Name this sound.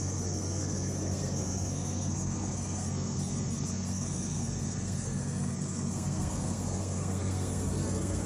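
hum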